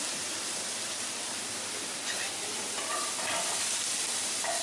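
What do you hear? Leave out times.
Food sizzling steadily in a frying pan while a wooden spatula stirs it.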